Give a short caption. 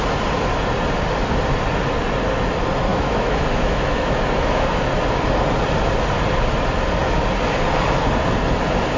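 Steady road noise inside a moving car's cabin: tyres running on asphalt with the engine's low rumble underneath.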